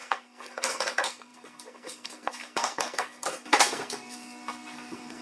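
Wooden flooring planks and a wooden block being handled and set down, with scattered knocks and clatter: light mallet taps on the planks at the start and a louder knock of the block landing on the boards near three and a half seconds in.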